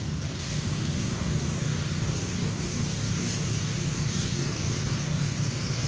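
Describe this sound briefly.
Steady outdoor background noise: an even low rumble with a hiss over it, with no distinct event standing out.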